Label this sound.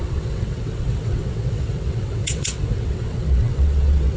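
flashlight switch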